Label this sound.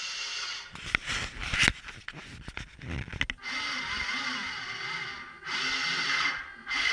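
electric motor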